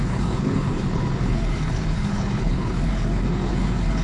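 Hepco HL95B backhoe loader's diesel engine running steadily under load while the hydraulics work the backhoe arm digging a trench, heard from inside the cab.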